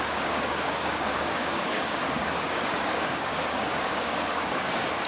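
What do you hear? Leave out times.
Steady rush of a fast river with whitewater.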